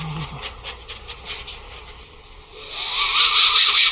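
Anteater snuffling with hissing breaths: a quieter stretch with faint ticks, then a loud hiss that swells up near the end and stops.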